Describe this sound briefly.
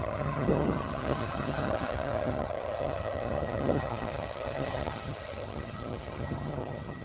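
Jet engines of an easyJet Airbus A319 running with a steady whine as the airliner taxis and turns onto the runway, with gusts of wind rumbling on the microphone.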